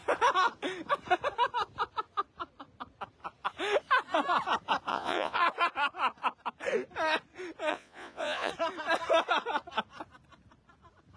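People laughing hard in long fits of quick, pulsing bursts, dying down about a second before the end.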